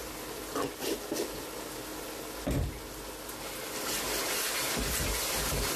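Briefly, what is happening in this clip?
Onions and ginger-garlic paste sizzling in an aluminium pan.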